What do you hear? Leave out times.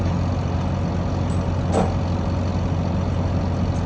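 Heavy steel flail chains clinking now and then as they are handled and hung on a flail drum.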